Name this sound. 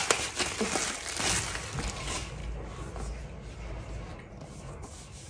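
plastic wrap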